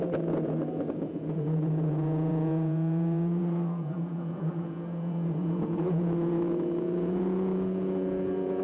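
Ferrari 575 GTC race car's V12 engine running hard on track, its pitch climbing slowly, with a brief dip about halfway through. It climbs again and is loudest near the end.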